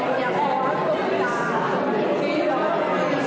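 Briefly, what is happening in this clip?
Chatter of many people talking at once, with overlapping conversations and no single voice standing out.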